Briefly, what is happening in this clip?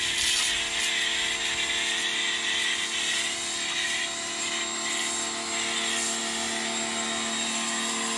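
Small electric pressure washer's motor and pump running steadily, with the hiss of a foam cannon spraying soap.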